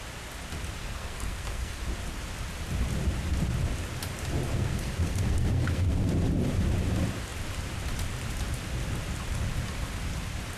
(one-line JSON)
{"title": "Berlin Bürknerstr., backyard window - rain and thunder", "date": "2016-05-30 14:05:00", "description": "a light thunderstorm arrives\n(Sony PCM D50, Primo EM172)", "latitude": "52.49", "longitude": "13.42", "altitude": "45", "timezone": "Europe/Berlin"}